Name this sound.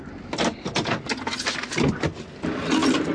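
keys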